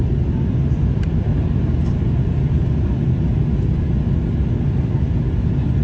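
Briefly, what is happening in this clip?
Steady low rumble of a Boeing 777-300 airliner in flight, its engine and airflow noise heard from inside the cabin at a window seat.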